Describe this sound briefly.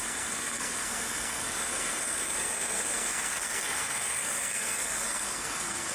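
Vans and minibuses driving past close by, with a steady mix of engine and tyre noise.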